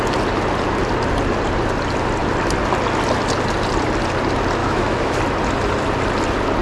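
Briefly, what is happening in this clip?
Steady rushing of a river's strong current flowing past a rocky bank.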